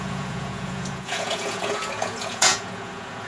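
Water running, over a steady low hum that stops about a second in; a single sharp clack about two and a half seconds in.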